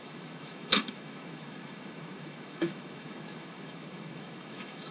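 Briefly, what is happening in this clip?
Steel rule being handled on the steel frame pieces.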